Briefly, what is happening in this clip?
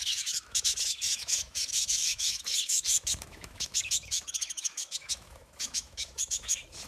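A flock of budgerigars chattering: many rapid overlapping chirps and warbles, with low rumbles underneath at times.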